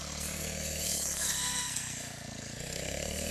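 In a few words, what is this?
brush cutter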